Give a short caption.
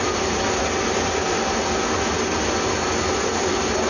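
Steady hiss and hum of running machinery.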